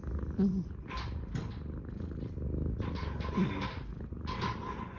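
Cat purring steadily.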